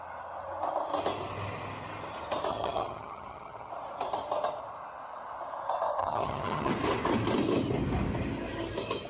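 Double-stack intermodal freight train of well cars rolling past close by, its wheel sets clacking over the rail joints in regular bursts about every second and a half. A louder, deeper rumble swells from about seven seconds in and eases off before the end.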